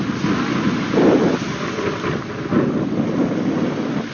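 Wind buffeting the camera microphone in uneven gusts, a rough low rumble that swells about a second in and again near the three-second mark.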